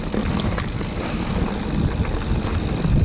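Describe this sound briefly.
Specialized Turbo Levo SL electric mountain bike being ridden on a trail: a steady rolling noise with low rumbling thuds and a few clicks and rattles over the ground.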